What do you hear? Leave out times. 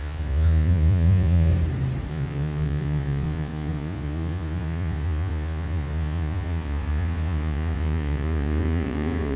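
Low, steady engine rumble of a motor vehicle, its pitch stepping up or down a few times, with a few faint rising and falling tones above it.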